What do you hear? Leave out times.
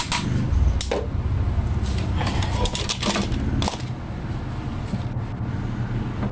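Repeated light tapping on the metal end cover of an air-cooler fan motor, knocked all around its rim so the cover seats flush onto the motor body after the shaft bearings were cleaned and oiled.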